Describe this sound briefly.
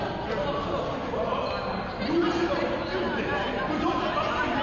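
Players and coaches talking indistinctly over one another in a reverberant school gymnasium during a stoppage in play.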